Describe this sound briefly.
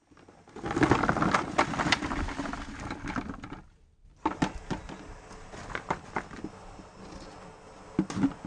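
Loose garden soil pouring from a plastic basin and being handled, with knocks and rustling in several bouts.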